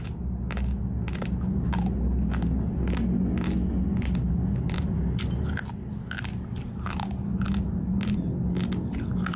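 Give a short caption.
Close-up crunching of raw long-grain basmati rice being chewed.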